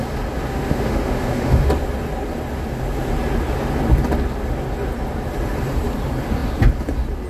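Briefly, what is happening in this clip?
Road noise of a car driving in slow traffic, heard from inside the cabin: a steady low rumble of tyres and engine, with a few brief thumps.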